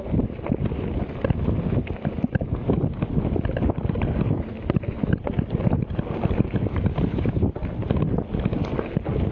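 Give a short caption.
Mountain bike riding fast over a rough forest trail: wind noise on the microphone with continuous rapid rattling and knocks from the bike over roots and rocks.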